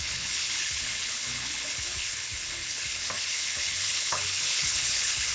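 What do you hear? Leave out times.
Diced chicken sizzling in hot olive oil in an electric frying pan, with a wooden spoon scraping and knocking against the pan as the pieces are stirred.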